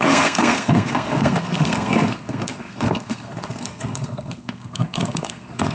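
Live blue crab being cleaned by hand: irregular clicking and crackling of shell and legs.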